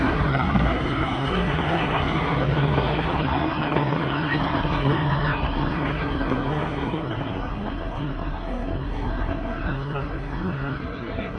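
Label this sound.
engine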